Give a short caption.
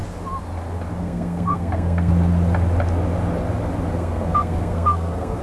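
A Eurasian bullfinch gives soft, short, low whistled calls, about eight of them, spaced irregularly, over a steady low hum.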